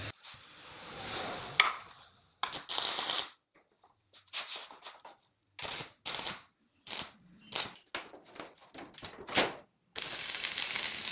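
Stick arc welding on a steel frame: a run of short crackling bursts as the welder strikes and breaks the arc for tack welds, then a steadier crackle of a longer weld from about nine and a half seconds in.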